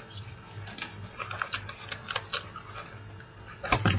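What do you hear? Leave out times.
Close-up eating sounds: biting into and chewing a cheeseburger, mixed with scattered short clicks and rustles from handling its paper-lined foam takeout container.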